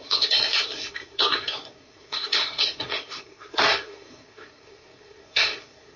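Computer keyboard typing: short runs of quick keystrokes, then one sharper, louder click about four seconds in and another near the end.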